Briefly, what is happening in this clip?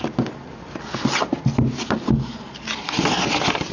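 Pages of an old 1946 book being turned and handled: irregular paper rustling with short crackles, scrapes and light knocks.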